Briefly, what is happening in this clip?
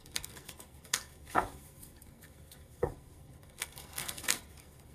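Tarot cards being shuffled by hand: a series of crisp, irregular taps and slaps as the cards knock together.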